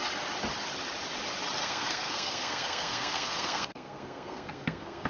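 Chow mein sizzling in a hot wok as it is tossed with a wooden spatula on high heat, a steady hiss that cuts off suddenly about four seconds in. After that, a few light clicks of the spatula against the wok.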